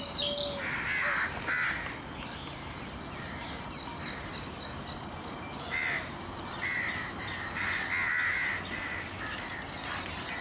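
Harsh, cawing bird calls: two about a second in, then a run of them from about six seconds, the loudest near the end. Faint small-bird chirps and a steady high hiss lie underneath.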